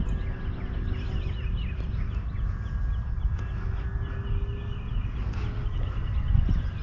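Several small birds singing in quick, repeated chirps over a steady low rumble of wind on the microphone.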